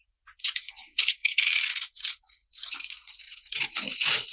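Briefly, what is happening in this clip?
Rigid polyurethane (PUR) foam insulation being broken and picked away by hand: irregular crunching and crackling with sharp snaps.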